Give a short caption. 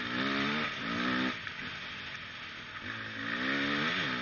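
Enduro motorcycle engine revving up and down over and over as the throttle is opened and closed.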